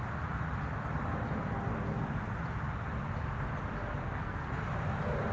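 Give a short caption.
Steady outdoor rushing noise with no clear single source.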